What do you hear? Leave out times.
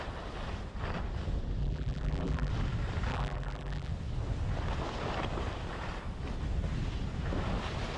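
Wind buffeting the microphone of a camera carried by a downhill skier.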